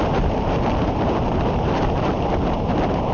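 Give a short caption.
Steady wind rush on the microphone of a camera mounted on a moving motorcycle, with the motorcycle running underneath at road speed.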